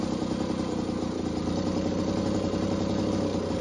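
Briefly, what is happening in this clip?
1956 Rhonson moped's small two-stroke engine running after a pedal start, its pitch shifting as it settles.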